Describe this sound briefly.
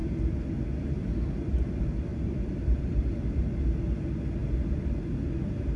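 Inside the cabin of a Boeing 737-800 taxiing after landing: a steady low rumble from its CFM56-7B engines at idle and the wheels rolling over the taxiway.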